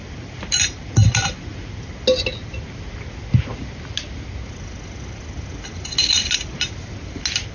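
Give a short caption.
Camp cooking gear being handled, with scattered light clicks and clinks of small metal and hard parts.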